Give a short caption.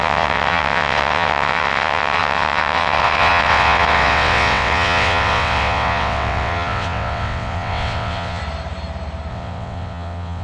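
Steam-hauled passenger train, A1 Pacific 60163 'Tornado' at its head, running past and fading into the distance: a steady rumble of the train on the rails that dies away gradually.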